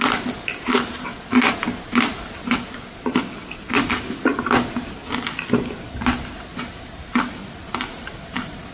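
Close-miked mouth sounds of someone eating a mouthful of ice cream: wet smacking and clicking at uneven intervals, about two a second, with a few louder smacks.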